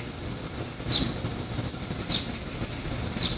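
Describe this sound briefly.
A bird calling faintly.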